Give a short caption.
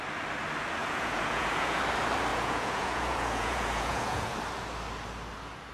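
A van drives past close by.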